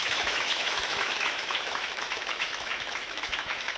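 Large audience of schoolchildren applauding together, a dense, even clapping that begins to thin out near the end.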